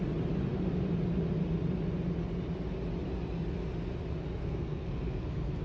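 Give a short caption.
Automatic tunnel car wash machinery (Motor City Wash Works and McNeil equipment) running, heard from inside the car.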